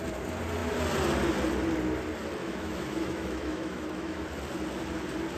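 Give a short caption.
NASCAR Cup Series V8 stock cars running past in a line, a steady engine drone.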